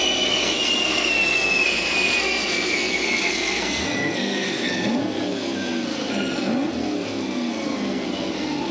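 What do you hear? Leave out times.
Camaro V8 on a chassis dyno after a pull.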